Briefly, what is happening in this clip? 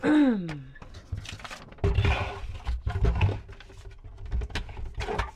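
A plastic paper trimmer is set down on a cutting mat with a knock and shifted into place, with rustling and handling clicks as a sheet of coffee-dyed paper is laid on it. Earlier, a short falling hum from a voice.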